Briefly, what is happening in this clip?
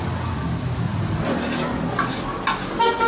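Chow mein noodles being stir-fried in a pan on a gas stove: a steady sizzle.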